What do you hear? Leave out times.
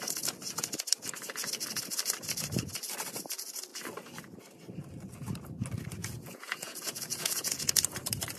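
A small brush scrubbing metal engine parts: a fast, irregular scratching patter of bristles that goes on with short pauses.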